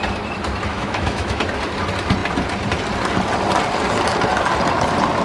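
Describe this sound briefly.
Model diesel locomotive and coaches running along the track toward and past the microphone: a rolling rumble with light clicks of wheels over the rail joints, growing steadily louder as the train comes near.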